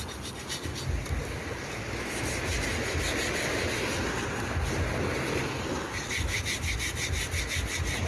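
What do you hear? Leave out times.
A metal cooking pot scoured by hand with wet beach sand: continuous gritty rubbing in quick back-and-forth strokes.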